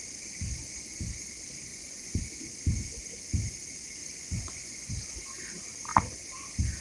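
Marker drawing on a whiteboard: soft, irregular low knocks as the strokes are made, with a sharper tap a little after six seconds, over a steady faint hiss.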